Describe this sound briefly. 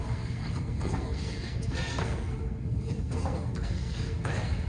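A man breathing hard while doing jump lunges, with faint thuds at irregular intervals from his feet landing on the hard floor, over a steady room hum.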